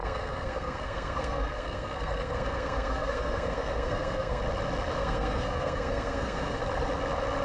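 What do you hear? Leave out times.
Steady rushing of wind and tyre noise from a 29er mountain bike rolling along a dirt fire road, heard through a ride-mounted camera, with a constant low hum under it.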